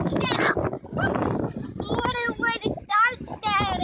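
A young child's high-pitched voice squealing and calling out in short bursts in the second half, over wind rushing on the microphone.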